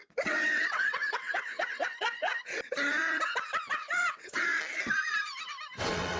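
Laughter in rapid high-pitched bursts. Near the end there is a loud, sharp hit.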